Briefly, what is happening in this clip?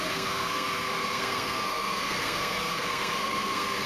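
Large shell boiler's forced-draught burner running: a steady drone with a constant high whine over a hiss.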